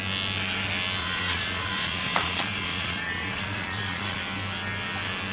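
Electric hair clipper buzzing steadily as it cuts a young boy's hair, with one brief click about two and a half seconds in.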